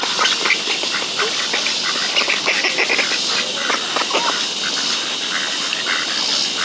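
Waterfowl calling: faint short calls scattered throughout, with a quick run of about half a dozen louder calls around two and a half seconds in.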